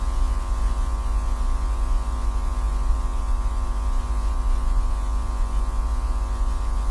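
Steady low electrical hum with many evenly spaced overtones, unchanging, with no other sound over it.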